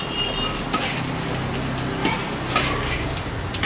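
Pumpkin cakes sizzling steadily in hot oil in a large iron wok over a high flame, with a few short scrapes and clinks of a long metal spatula against the wok as they are turned.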